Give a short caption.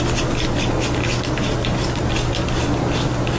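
Small precision screwdriver turning tiny M2 machine screws into a 3D-printed plastic case: runs of fast dry clicks and scratches, with short pauses between runs, as the screws cut their own thread into the plastic like self-tappers.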